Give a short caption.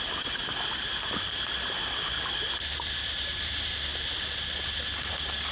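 A steady insect chorus in the forest, a held high drone of several pitches.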